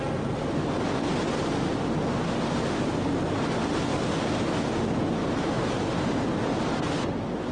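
Sea water rushing and splashing along the hull of a moving coastal passenger ship, with wind on the microphone; the rush falls away near the end.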